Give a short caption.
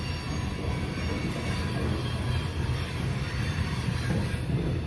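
Freight train of CSX coal hopper cars rolling past a grade crossing: a steady rumble of steel wheels on rail.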